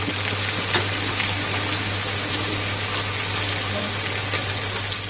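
Chicken pieces sizzling steadily in oil in an aluminium karahi, at the end of frying with the dish ready, with a few light knocks of a wooden spoon.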